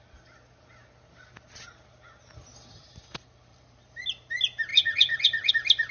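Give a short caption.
A songbird singing two phrases of rapid, evenly repeated chirping notes.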